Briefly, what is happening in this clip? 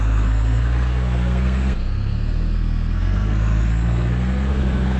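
Land Rover Discovery Td5's five-cylinder turbodiesel engine running under load off road, its pitch rising and falling as the driver works the throttle.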